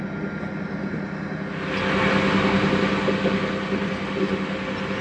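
Petrol pouring from a jerry can through a spout into a portable outboard fuel tank: a splashing hiss that starts about two seconds in and eases off later. A steady low mechanical hum continues underneath.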